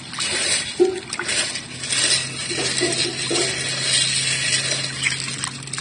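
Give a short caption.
Water sloshing and snail shells clinking against each other and the aluminium basin, in repeated irregular bursts, as a hand swirls and rubs a basinful of siput sedut (mangrove horn snails) to loosen the mud stuck to them.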